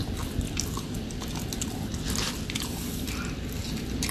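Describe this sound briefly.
Husky puppy chewing a raw chicken neck, the small bones crunching between her teeth.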